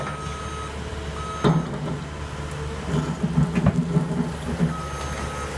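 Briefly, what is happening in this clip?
Hydraulic excavator running steadily while it knocks down a brick chimney.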